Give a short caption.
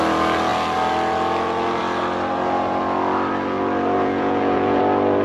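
Drag race cars, a nostalgia altered roadster and a hatchback, launching and running at full throttle down the quarter-mile strip. The engine pitch climbs and drops back at each gear change.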